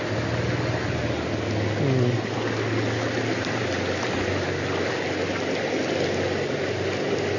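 Fast-flowing river current rushing steadily, with a brief falling tone about one and a half seconds in.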